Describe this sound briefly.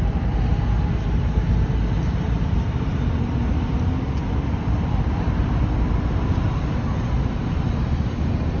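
Passenger jet flying low overhead on its approach to land.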